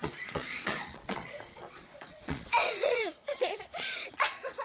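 Quick running footsteps, with a child laughing and squealing in short outbursts, the loudest about three seconds in and another near the end.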